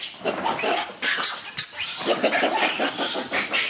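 Animal cries, a run of rough, harsh calls in quick succession throughout.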